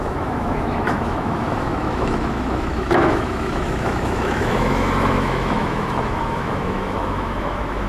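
A motor vehicle's engine running close by, a steady low rumble, with one sharp knock about two and a half seconds in.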